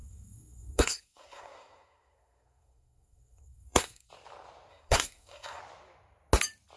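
Four handgun shots, each with a short echo trailing off. The first comes alone; the other three follow closer together, about a second to a second and a half apart.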